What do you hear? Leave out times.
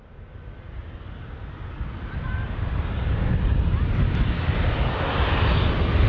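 An airplane passing low overhead.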